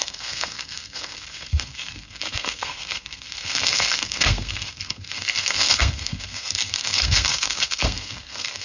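Bubble wrap around a plastic coin slab being cut and peeled with a folding knife: faint crinkling and tearing of plastic, busier after about three and a half seconds, with a few sharp clicks.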